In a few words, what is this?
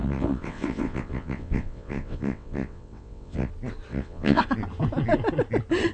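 squeaky toy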